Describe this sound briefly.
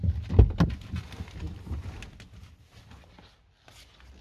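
BMW 520d's four-cylinder diesel engine idling steadily, heard from inside the cabin.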